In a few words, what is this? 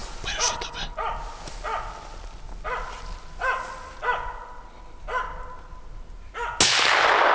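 dog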